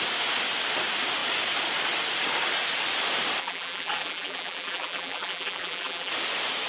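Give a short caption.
Steady rush of falling water from a rainforest waterfall, an even hiss with no breaks.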